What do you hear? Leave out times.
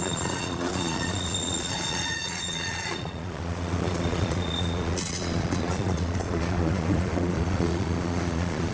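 Double-stack container cars of a freight train rolling past: a steady rumble of steel wheels on rail with clicks over the joints.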